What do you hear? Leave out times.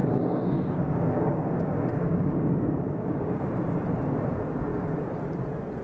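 Airbus A380 jet airliner flying overhead.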